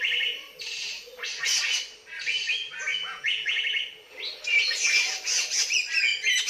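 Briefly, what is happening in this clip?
A bird-lure call player, the 'mesin ATM' used for trapping birds, plays a dense, unbroken stream of small-bird chirps and chatter to draw birds down.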